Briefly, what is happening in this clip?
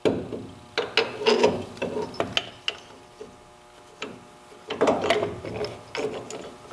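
Metal parts knocking and clinking inside a truck's differential housing as they are handled.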